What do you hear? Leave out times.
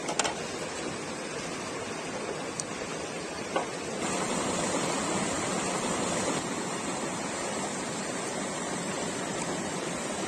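Stream water rushing steadily.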